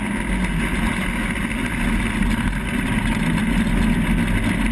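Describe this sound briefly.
ATV engine running under load while riding over sand.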